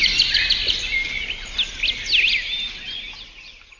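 Small songbirds singing and chirping, several voices at once, opening with a fast run of repeated high notes, about ten a second, then scattered varied chirps that fade away near the end.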